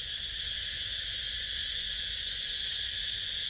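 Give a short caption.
Dense, unbroken chorus of tropical insects.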